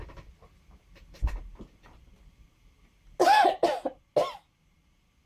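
A woman coughs three times in quick succession about three and a half seconds in, the first cough the loudest. Before that come faint rustles and a soft thump of paper sticker sheets being handled.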